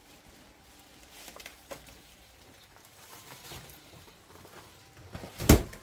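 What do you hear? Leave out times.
Footsteps on old wooden floorboards, scattered light knocks.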